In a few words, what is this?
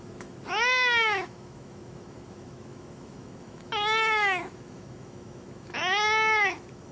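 cat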